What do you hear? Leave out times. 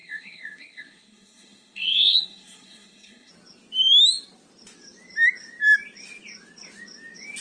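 Young white-rumped shama giving short sharp whistled notes at intervals, several of them quick rising whistles, with some chattering notes and clicks between.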